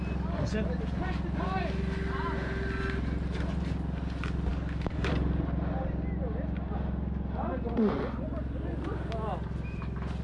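People talking in the background over a steady low hum, with one louder voice briefly about two-thirds of the way through.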